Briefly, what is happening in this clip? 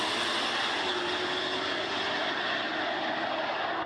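Corvette C8 ZR1 prototype's engine running hard at high revs on a race track, its note rising in pitch as it pulls through the gears.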